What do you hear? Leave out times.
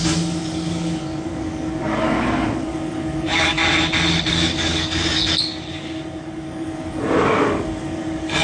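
Home-built CNC router's spindle running steadily with a small drill peck-drilling into pine.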